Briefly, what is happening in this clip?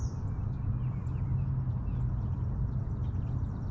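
Electric trolling motor running with a steady low hum, with a few faint bird chirps over it.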